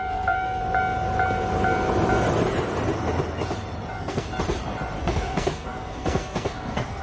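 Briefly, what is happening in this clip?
Level-crossing warning bell ringing in even, repeated dings while a DF200 diesel-electric freight locomotive passes with a heavy low engine rumble.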